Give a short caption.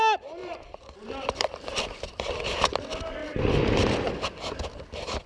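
Clatter and rustle of tactical gear and a rifle moving against a helmet-mounted camera.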